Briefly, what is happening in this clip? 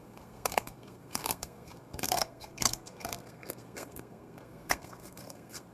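A person sucking raw blue crab meat out of pieces of shell and chewing it, with irregular short clicks and crunches from the shell and a few brief slurps.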